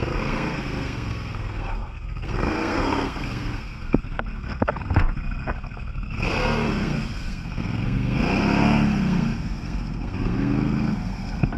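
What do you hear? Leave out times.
Off-road vehicle engine revving up and easing off again and again.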